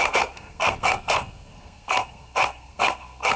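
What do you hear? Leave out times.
Airsoft rifle firing semi-automatic.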